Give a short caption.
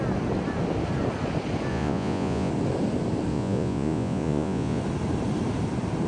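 Steady wash of small waves and surf on a beach, with wind rumbling on the microphone.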